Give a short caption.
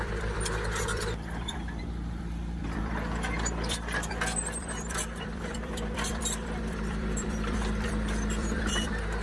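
Diesel engine of a Komatsu D20P crawler bulldozer running steadily under work, with frequent sharp clicks and clanks.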